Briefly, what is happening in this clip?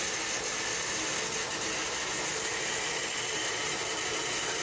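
Water rushing and splashing in a wet bench's quick dump rinse tank during its overflow rinse step.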